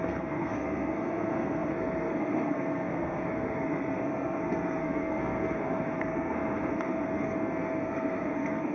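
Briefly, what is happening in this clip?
Steady cabin noise inside a Boeing 777-300ER rolling on the ground after landing, with the engine hum and a steady whine. A lower tone slowly falls in pitch.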